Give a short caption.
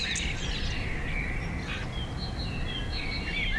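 A busy chorus of birds chirping and singing, short high calls overlapping continuously, over a low background rumble.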